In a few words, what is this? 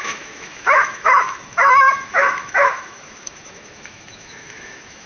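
dog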